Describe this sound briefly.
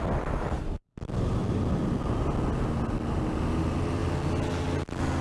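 Powered parachute's engine and propeller running in flight, with wind rush.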